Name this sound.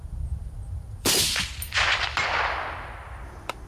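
rifle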